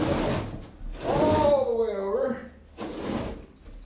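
Carpet being cut with a razor blade and pulled up from the floor: a rasping, tearing noise in the first second and again near the end. A man's drawn-out voice in the middle is the loudest sound.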